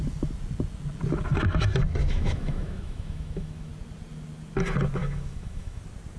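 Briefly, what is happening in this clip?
Scattered clicks and knocks from a door's lever handle and an intercom push-button being worked, in several short clusters, over a low steady rumble.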